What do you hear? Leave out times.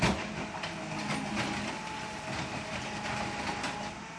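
Rear-loading garbage truck's compactor running: a steady mechanical hum under irregular crunching and clattering as the packer blade sweeps through the hopper and crushes household junk.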